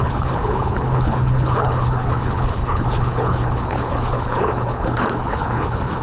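A pack of dogs moving about on gravel: scattered paw steps and crunches with occasional short dog sounds, over a steady low hum.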